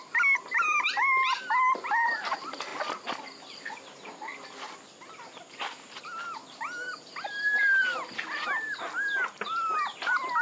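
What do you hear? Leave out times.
Young puppy crying.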